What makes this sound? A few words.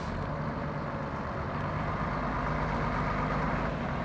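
bus engine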